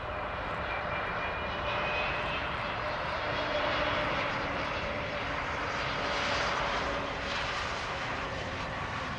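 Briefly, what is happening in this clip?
Airbus A320neo twinjet landing.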